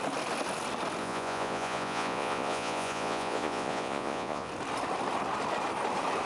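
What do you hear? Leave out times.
Passenger coach running along the track, heard from an open window: a steady rumble of wheels on rail with clickety-clack over the rail joints.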